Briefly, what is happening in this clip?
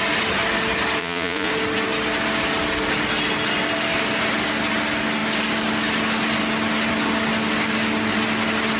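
Horizontal hydraulic baler with feed conveyor running: loud, steady machinery noise with a steady hum.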